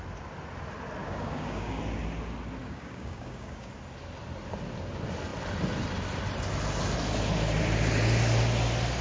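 Road traffic driving over the crossing: cars passing, then an articulated lorry's diesel engine growing louder as it approaches, loudest just before the end as it goes by.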